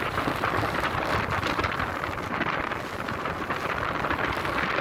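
Strong wind in a force 6–7 blow rushing over a small sailboat under sail, buffeting the microphone in steady gusts.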